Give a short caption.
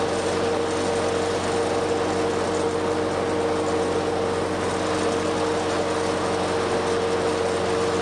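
A 1963 Lincoln SA-200 engine-driven welder running.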